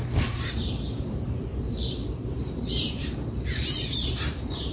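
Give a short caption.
Small birds chirping at intervals.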